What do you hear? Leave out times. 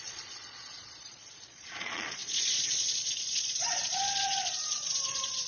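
A dog on the other side of a wooden fence whining.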